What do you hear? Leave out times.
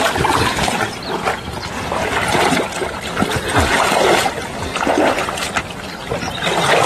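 A dog splashing and sloshing through shallow water as it digs at a beaver lodge. The splashes come irregularly.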